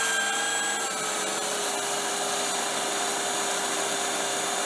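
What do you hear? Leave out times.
Black+Decker belt sander running with a steady motor whine while a steel knife blade is ground on its belt. The pitch sags as the blade is pressed on and rises again when the pressure comes off, several times over.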